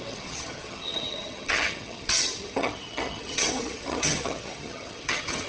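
Handheld spark gas lighter clicking repeatedly at a gas stove burner to light it: seven or eight sharp clicks, irregularly spaced, starting about two seconds in. One of them comes with a deeper thump.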